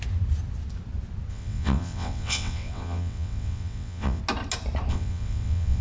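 Metal ratchet of a click-type torque wrench being worked on a shock skid mounting bolt: a few separate sharp clicks, the loudest about two and a half and four and a half seconds in, over a low steady rumble.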